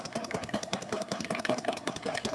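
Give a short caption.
Small model flame-eater (vacuum) engine running on its gas flame, its crank and valve gear making a rapid, even clatter, with a steady hum beneath it.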